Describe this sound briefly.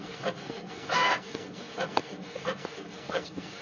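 Canon PIXMA MG2540S inkjet printer printing a page. A low hum as it starts up.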